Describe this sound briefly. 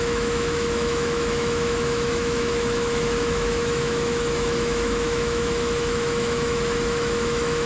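Pressure blast cabinet blasting aluminum oxide at 85 PSI: a steady, even hiss of compressed air and abrasive from the nozzle, with a steady mid-pitched tone under it.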